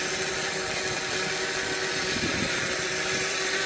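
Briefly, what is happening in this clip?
GoPro Karma quadcopter's motors and propellers humming steadily in flight, a constant whirring drone with one held tone.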